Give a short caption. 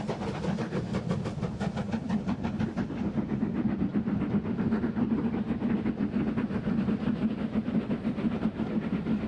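Two steam locomotives, an S&D 7F 2-8-0 and a Black 5 4-6-0, double-heading a passenger train past at close range and working hard with rapid exhaust beats.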